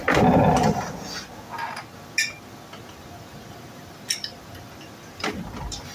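Small plastic toy train parts being handled: a short rustle within the first second, then a few faint, separate clicks.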